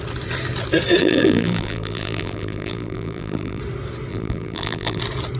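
Light rustling and tapping as small craft embellishments in clear plastic bags are handled. About half a second in, a short wordless voice sound falls in pitch, and a steady low hum runs underneath.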